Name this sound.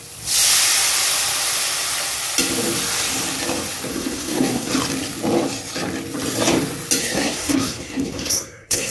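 sizzling pan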